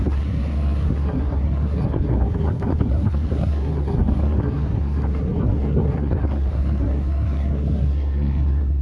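Boat engine running steadily under way, a constant low hum, with strong wind buffeting the microphone and choppy waves washing against the hull.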